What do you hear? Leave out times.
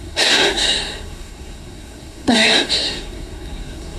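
A woman's quiet, shaky breaths.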